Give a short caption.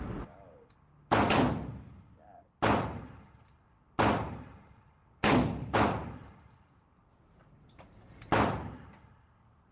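About nine 10mm pistol shots from a Glock 40, fired at an unhurried, irregular pace with some in quick pairs, each with a ringing tail.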